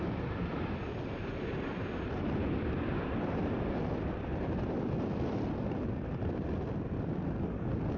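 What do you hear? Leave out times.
Delta Boeing 767-300ER's two jet engines at takeoff power as it lifts off and climbs away.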